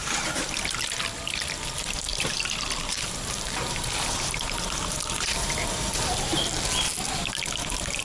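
Water splashing and trickling in a large aluminium basin as hands wash and squeeze chopped green vegetables, with water streaming back into the basin from the wrung handfuls.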